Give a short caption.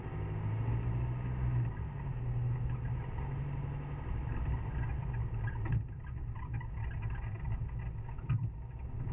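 Four-wheel drive's engine running and its tyres rolling over a dirt track, heard from a camera on the bonnet.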